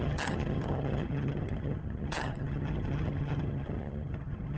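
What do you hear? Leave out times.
Four shots from a Smith & Wesson SD9VE 9mm pistol, irregularly spaced, over strong wind noise on the microphone.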